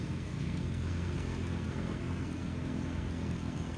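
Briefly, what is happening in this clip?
Steady low outdoor rumble.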